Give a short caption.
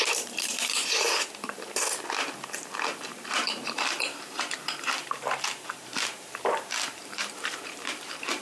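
Close-up chewing of peeled mandarin orange segments: many short, juicy bites and wet mouth smacks at an uneven pace.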